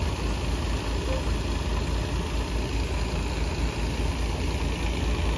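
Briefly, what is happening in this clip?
Massey Ferguson 9500 diesel tractor running steadily, driving a threshing machine: a continuous low engine rumble mixed with the whir and rattle of the working thresher.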